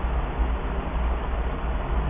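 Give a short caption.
Steady background hiss with a low hum underneath and no distinct events: the noise floor of the recording.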